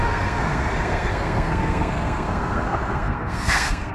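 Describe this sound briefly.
Electric multiple-unit passenger train running past and moving away.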